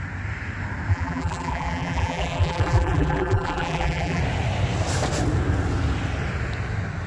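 A car driving past on the road, its sound building about half a second in, loudest around the middle and fading near the end, over a steady low rumble.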